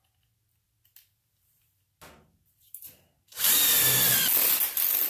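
Power drill boring through the steel of a replacement rocker panel and the body behind it, one hard burst of about two seconds with a whine, after two short blips. The holes take the screws that hold the new panel in place for welding.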